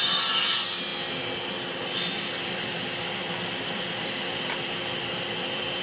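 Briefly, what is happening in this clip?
Table saw running, its blade ripping waste off a wooden bench leg fed along the fence: a steady machine whine with a high hiss.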